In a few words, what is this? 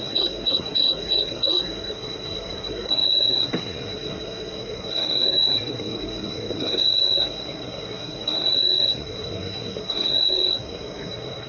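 pulsing tone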